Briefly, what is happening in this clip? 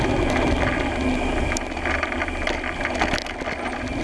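A mountain bike's knobby front tyre rolling fast down a dirt trail.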